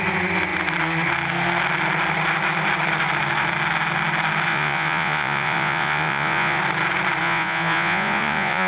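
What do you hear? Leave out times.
Quadcopter's electric motors and propellers buzzing steadily in flight, recorded from the camera on the drone itself.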